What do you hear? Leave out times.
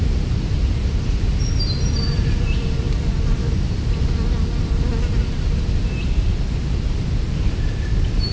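A flying insect buzzing.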